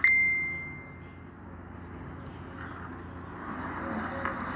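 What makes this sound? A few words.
ding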